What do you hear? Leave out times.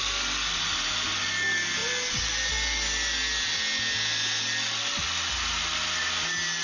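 Electric angle grinder cutting through a thin steel rod, its cut-off disc giving a steady, loud whine with a grinding hiss.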